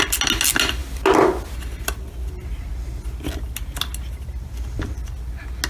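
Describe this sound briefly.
Ratchet wrench clicking rapidly as the nut on a clutch flyweight pin is backed off.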